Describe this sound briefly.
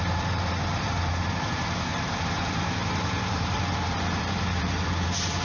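Two CSX diesel-electric locomotives pass at low speed with their engines droning steadily, pulling hopper cars.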